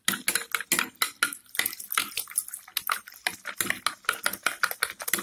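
A metal spoon stirring liquid detergent into water in a drinking glass, clinking rapidly and repeatedly against the glass.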